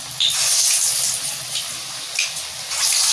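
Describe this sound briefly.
Gourd kofta balls deep-frying in hot oil in a wok, a steady sizzle. The sizzle swells up several times as more raw balls are lowered into the oil.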